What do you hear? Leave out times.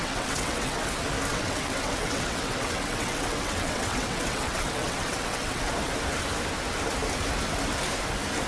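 Steady rain falling: an even hiss of rain on surfaces, with a few sharper drop ticks scattered through it.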